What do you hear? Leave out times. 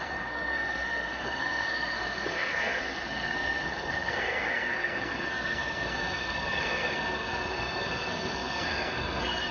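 CSX diesel-hauled freight train approaching and passing, with steady high-pitched wheel-and-rail squeal throughout.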